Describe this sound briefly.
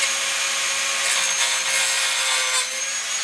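Handheld high-speed rotary tool grinding wood at a cabinet door's broken joint to clean up the break.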